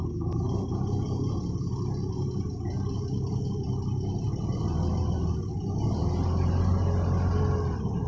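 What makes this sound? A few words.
forklift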